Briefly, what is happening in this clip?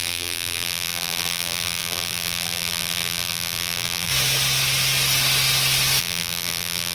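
Fire hose nozzle spraying a high-pressure stream of water onto smouldering wreckage, a steady hiss with a low steady hum underneath.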